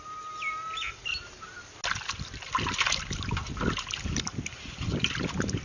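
A bird chirps briefly over quiet. Then, about two seconds in, water starts splashing and trickling in a terracotta clay pot, and it keeps going.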